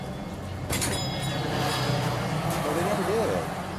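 A motor vehicle passing close by: a broad noise with a low hum swells over about two seconds and eases off near the end. A sharp knock sounds about a second in, and faint voices come in near the end.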